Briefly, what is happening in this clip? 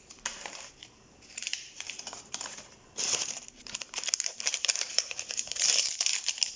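Small foil and plastic toy wrapper bags crinkled and torn open by hand, in two long spells of crackling rustle.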